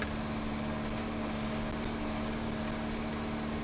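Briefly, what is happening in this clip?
Diesel engine of a DAF LF 12-ton truck running at steady revs as the truck rolls slowly along, heard from inside the cab: a constant drone over a low rumble.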